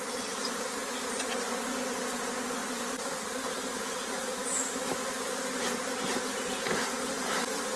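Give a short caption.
A mass of honeybees humming steadily over an opened hive box full of bee-covered frames. A few sharp clicks stand out.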